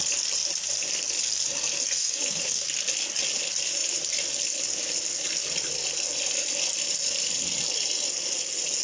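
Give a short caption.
Kitchen tap running steadily, water splashing into the sink as fermented tomato seed is rinsed under it.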